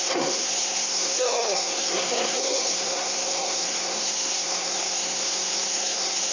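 Steady, loud hiss with a constant hum from a CNC machining center standing idle with its table exposed, unchanging throughout.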